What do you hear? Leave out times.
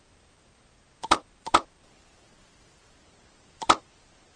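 Computer mouse buttons clicking: eight short, sharp clicks at irregular intervals, two of them close together, over a faint steady hiss.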